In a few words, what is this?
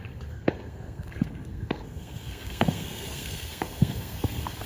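firework fountain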